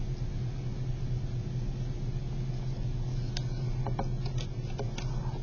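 Steady low hum. About three and a half seconds in come a few short crackles and taps of origami paper being handled and creased flat by hand.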